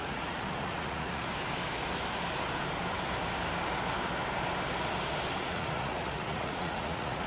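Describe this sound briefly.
Airliner jet engines running in a steady rushing hum.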